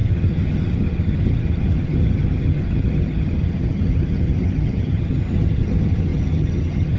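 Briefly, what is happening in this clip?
Steady low rumble of an airliner's engines and rushing air heard inside the passenger cabin during the descent to land, with a faint steady hum running through it.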